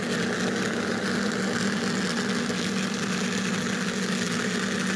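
Motor and gears of an N scale SD40-2 model locomotive, a steady hum, with its wheels spinning on the rails: it is slipping under too heavy a train on the grade.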